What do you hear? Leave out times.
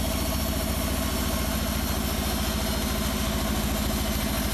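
Large band saw running with a steady drone, its blade ripping a teak beam lengthwise, with a hiss of cutting over the drone that comes and goes.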